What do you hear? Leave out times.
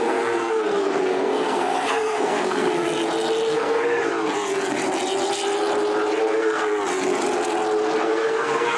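Several super truck racing engines running hard around a short oval, loud and without a break.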